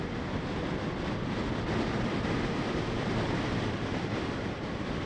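Steady rush of wind and road noise with the Yamaha FZ-09's inline-three engine running underneath, as the bike, which has no windscreen, gathers speed at highway pace.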